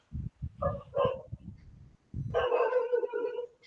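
An animal calling over a video call's audio: two short high calls about a second in, then one longer held call near the end.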